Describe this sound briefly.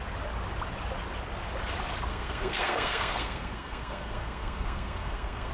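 Shallow river water running steadily, with bursts of splashing.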